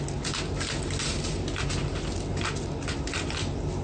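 Dry seasoning shaken from a spice shaker: a series of short, dry rattles, about one or two a second, over a faint low steady hum.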